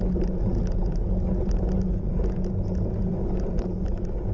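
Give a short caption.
Cyclocross bike being ridden over rough off-road ground: a loud, steady low rumble with frequent rattles and knocks from the bumps.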